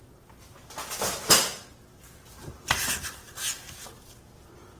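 Plastic bags and paper crinkling as model-kit parts are handled and lifted out of a cardboard box, in a few short bursts.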